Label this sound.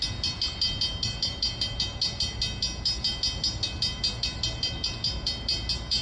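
crossing bell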